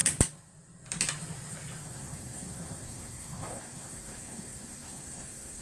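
A stainless steel pot of chicken pieces boiling hard on a gas burner: a steady bubbling hiss. Two sharp clicks come near the start, with a moment of near silence between them.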